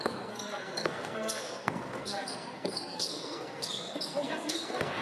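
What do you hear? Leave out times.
Basketball game sounds in a gymnasium: a ball bouncing on the court floor again and again amid players' and spectators' voices calling out.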